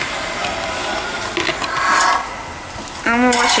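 Candy boxes being handled: a sharp tap about one and a half seconds in and a brief rustle just after. A voice starts near the end.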